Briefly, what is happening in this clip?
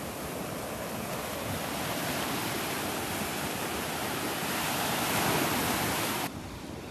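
Gulf of Mexico surf breaking and washing up a sandy beach in a steady rush that swells and eases with the waves.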